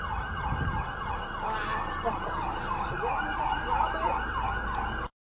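Police car siren in a fast rising-and-falling yelp, about three sweeps a second. It cuts off abruptly about five seconds in.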